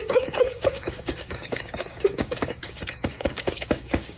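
Laptop keyboard keys clicking and clattering in quick, irregular taps under the feet of a white-bellied caique hopping and stepping about on them. The taps thin out near the end.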